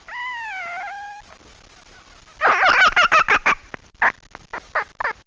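Red fox calling: one drawn-out call about a second long, then, about two and a half seconds in, a loud, fast run of short calls at roughly six a second. It thins out into a few scattered short calls near the end.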